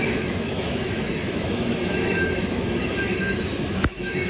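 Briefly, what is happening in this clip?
CSX freight train's steel-wheeled coal cars rolling past close by: a steady rumble and clatter of wheels on rail, with faint high-pitched wheel squeal.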